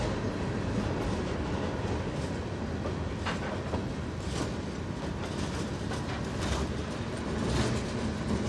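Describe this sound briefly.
Freight train cars rolling past, a steady rumble of steel wheels on rail with scattered sharp clicks as the wheels cross rail joints.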